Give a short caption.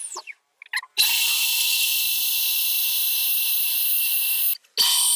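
Homemade lathe knurling a spinning metal rod: the two knurling wheels pressing into the work give a steady, high-pitched hissing scrape.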